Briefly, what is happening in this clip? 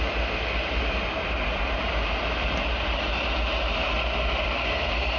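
Jet airliner's engines running as it moves slowly on the airfield.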